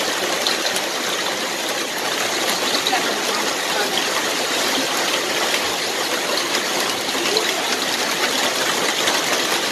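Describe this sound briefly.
Heavy rain pouring down steadily, with runoff streaming off a roof edge onto wet pavement.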